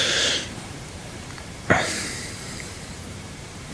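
Soft breaths in a pause between spoken phrases: a short breath at the start, then a mouth click about two seconds in followed by a longer, fading breath, and another click and breath at the very end. Faint, with room tone between.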